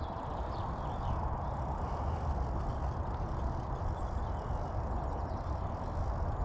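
Wind buffeting the microphone, a steady low rumble, with a few faint bird chirps about half a second in.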